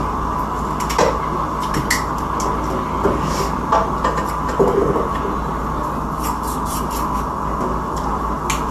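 Knife cutting pieces off a potato held over a pot, with scattered short clicks and knocks as the blade goes through and pieces drop into the pot. A steady hum runs underneath.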